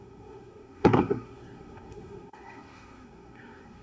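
A single sharp clink of a mug or kitchenware being knocked or set down, about a second in, with a short ring-out, followed by a few faint small knocks.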